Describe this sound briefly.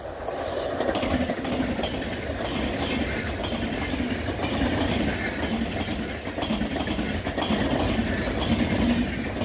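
LHB-coach express train hauled by a WAP-7 electric locomotive passing at speed close by, its wheels clattering rhythmically over the rail joints.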